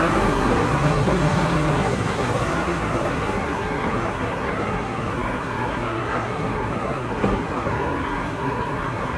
Sanmin District - The streets at night
The streets at night, Sony ECM-MS907, Sony Hi-MD MZ-RH1